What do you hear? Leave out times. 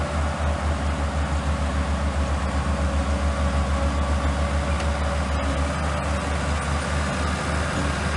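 Old Komatsu crawler bulldozer's diesel engine running steadily with a low throb while it pushes earth and gravel.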